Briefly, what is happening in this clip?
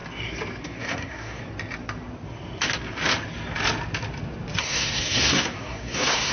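Scrap computer circuit boards clattering and knocking against one another and the wooden crate as they are handled.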